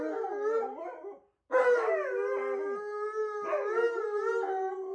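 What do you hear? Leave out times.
An Alaskan Malamute and a Siberian Husky howling together in long, wavering howls with their voices overlapping.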